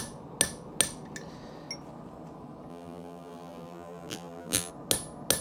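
Hammer blows on steel with a bright metallic ring, about two or three a second. Three come at the start, and a run of five begins about four seconds in.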